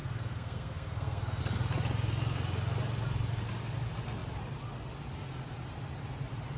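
Motorcycle engine running close by, growing louder about one and a half seconds in and then easing off.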